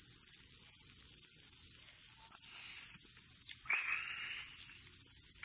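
Crickets chirping steadily, a faint high trill with a regular pulse about twice a second. About three and a half seconds in there is one brief rushing sound.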